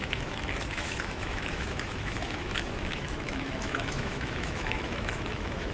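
Rain falling in a city street, many small drop clicks over a steady hiss, with a low, steady rumble of street noise underneath.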